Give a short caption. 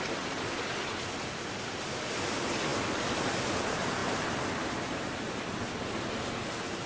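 Ocean waves on a rough sea.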